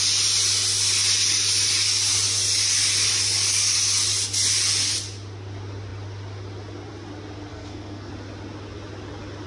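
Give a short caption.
Gravity-feed spray gun spraying 2K car paint: a steady hiss of air and atomised paint.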